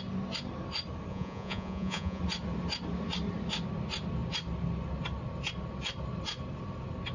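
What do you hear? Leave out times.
Hand hammer tapping on the steel cylinder of a 50-ton hydraulic jack resting on a steel block.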